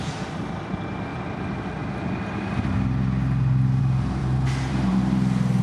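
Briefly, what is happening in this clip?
Jet engine noise from an Airbus A380's four engines at takeoff power, heard from behind as it rolls away down the runway.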